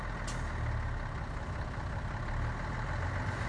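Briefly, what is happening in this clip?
Running sound of a Mitsubishi Fuso Aero Star (KL-MP37JK) city bus heard from on board: a steady diesel engine drone.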